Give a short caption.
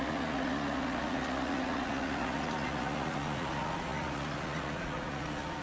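Valtra N163 tractor's diesel engine running steadily while pulling a Miedema CP 42 potato planter past.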